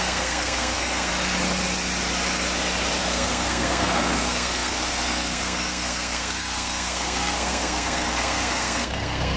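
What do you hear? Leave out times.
Ferrex petrol pressure washer running steadily: the engine's drone under the hiss of the high-pressure water jet striking a pebble-aggregate floor.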